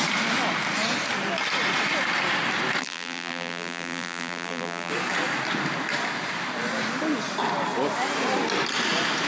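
Ice hockey game: players' indistinct voices calling out over a steady rink noise, with several sharp knocks of sticks and puck. The loudest knock comes about three seconds in, and a cluster of them falls near the end.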